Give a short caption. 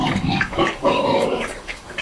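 Animal vocal sounds: irregular, overlapping calls mixed with short clicks and snaps, continuing through the whole stretch.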